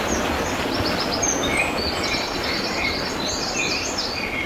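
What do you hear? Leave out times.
Outdoor ambience: a steady rushing background with birds calling in repeated runs of short high chirps.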